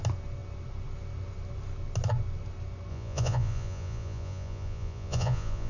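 Five sharp clicks of a computer mouse, one to two seconds apart, over a low steady hum.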